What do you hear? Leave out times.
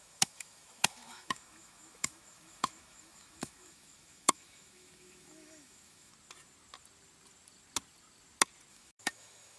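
A cleaver chopping on a wooden block.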